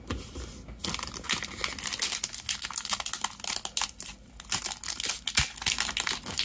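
Foil Pokémon booster pack wrapper being crinkled and torn open by hand: a dense run of crackles, with one sharp snap about two-thirds of the way through.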